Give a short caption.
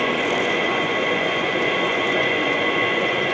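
G scale model diesel locomotive rolling past on its track: a steady mechanical running noise with a constant high whine.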